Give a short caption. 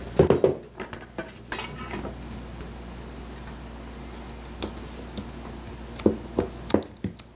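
Scattered sharp metallic clinks and knocks of steel upholstery wire against metal hand tools, a wire-bending jig and a hydraulic wire crimper.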